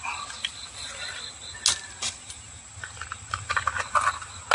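Sharp metallic clicks and clinks of a socket wrench and extension being handled at a spark plug well, with a single loud knock about one and a half seconds in and a cluster of smaller clicks and rustling later on.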